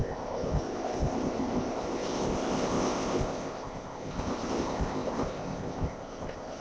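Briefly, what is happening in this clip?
Small waves breaking and washing up a sandy beach.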